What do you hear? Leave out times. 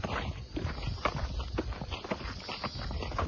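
Footsteps on a paved path, irregular crunching and scuffing, over a steady low rumble of wind and handling on the microphone.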